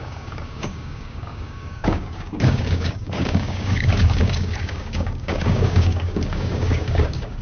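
Gloved hands rummaging through trash in a dumpster: plastic bags, cardboard boxes and loose debris rustling, shifting and knocking. It is light at first and grows loud and busy about two seconds in, over a low rumble.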